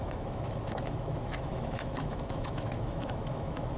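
Folded paper plate being handled and bent by hand: irregular light crinkles and clicks of stiff paper, over a steady low hum.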